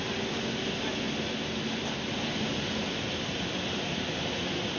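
Leyland BS-III bus's turbocharged diesel engine running steadily under way, heard from inside the cabin along with road noise.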